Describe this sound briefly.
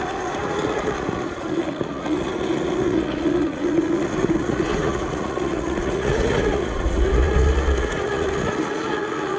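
The electric motor and gearbox of a Traxxas TRX4 RC crawler whine as it climbs a loose gravel slope under load. The pitch wavers with the throttle, over crunching and scrabbling from the tyres.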